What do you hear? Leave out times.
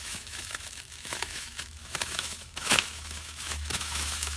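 Plastic packaging crinkling as a wrapped part is pulled from a cardboard box and handled.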